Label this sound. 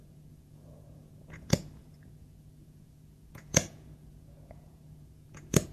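lip gloss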